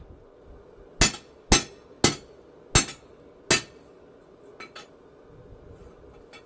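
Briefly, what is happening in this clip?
Hand hammer striking steel on an anvil, forging a tomahawk head, each blow ringing sharply. Five blows come first.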